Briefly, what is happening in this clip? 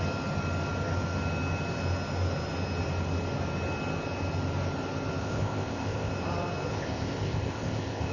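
Oscillating knife CNC cutting machine running as it works along a drawn line: a steady mechanical noise with a low hum and a faint, steady high whine.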